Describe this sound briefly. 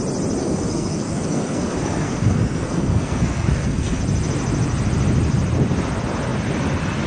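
A Dash 8-400 (Q400) turboprop airliner's engines and propellers running as it lands and rolls out along the runway.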